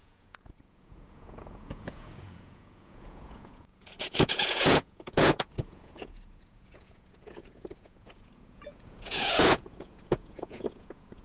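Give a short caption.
Screws being driven into the plywood blocks of a wooden sawing jig.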